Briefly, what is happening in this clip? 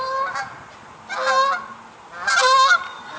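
A flock of Canada geese honking as they fly over.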